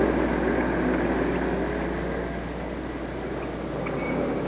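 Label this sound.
vehicle engine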